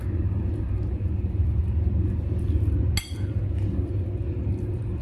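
Metal spoon stirring a chicken and cream-cheese mix in a ceramic bowl. It clinks sharply against the bowl twice, once at the start and again a little past three seconds in, over a steady low hum.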